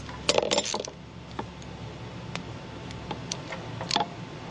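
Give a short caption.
Hand socket ratchet clicking in short, irregular runs as a tight, threaded sensor is slowly backed out of the engine with an extension.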